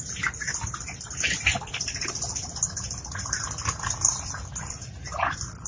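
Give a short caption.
Propeller on a tiny 3 V motor churning and spraying water: irregular splashes and drips over a steady high hiss.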